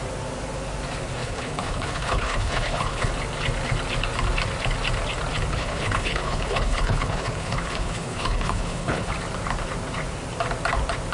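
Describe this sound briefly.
Metal fork stirring batter in a round metal cake pan, its tines clicking and scraping against the pan in a fast, even run of faint ticks.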